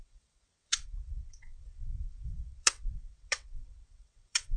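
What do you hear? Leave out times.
Laptop keyboard being pressed down into its palmrest: about a dozen sharp, irregular plastic clicks as it is seated, over low rubbing and thumping of hands on the plastic case.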